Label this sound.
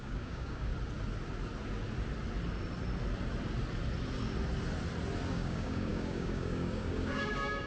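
traffic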